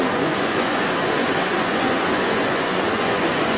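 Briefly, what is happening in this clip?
Loud, steady machinery noise from an industrial robot cell while a program runs, with no distinct strokes or rising and falling pitch.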